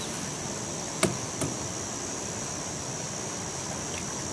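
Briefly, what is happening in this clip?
Instant ramyeon broth boiling in a steel pot on a portable butane gas stove, a steady bubbling hiss.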